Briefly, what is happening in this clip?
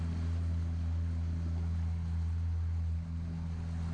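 A motorboat's engine running steadily at cruising speed, a constant low hum, with water rushing along the hull.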